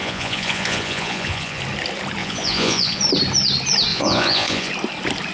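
River water trickling and splashing beside the boat, with a bird giving a quick run of about six descending chirps midway and a short splash just after.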